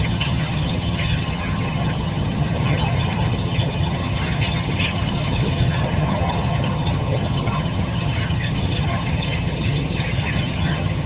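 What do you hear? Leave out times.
Garden hose spraying a steady stream of water onto leaves and soil, a continuous splashing hiss.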